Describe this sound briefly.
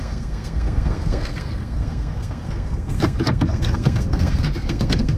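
Wind buffeting the microphone on a small inflatable boat.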